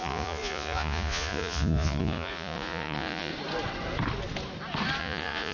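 Basketball bouncing on a hard court during one-on-one play, several sharp bounces at uneven intervals.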